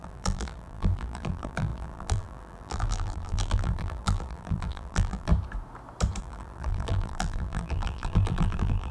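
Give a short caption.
Typing on a computer keyboard.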